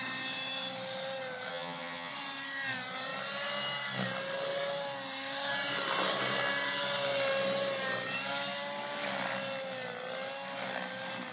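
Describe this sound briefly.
Nitro-engined Align T-Rex RC helicopter in flight: a steady high engine whine with the rotor, its pitch wavering slightly throughout.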